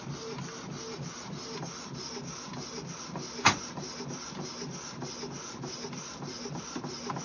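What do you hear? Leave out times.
Canon PIXMA G3270 MegaTank inkjet printer printing a 4x6 photo: a steady hum with a fast, even mechanical rhythm as the carriage and paper feed run.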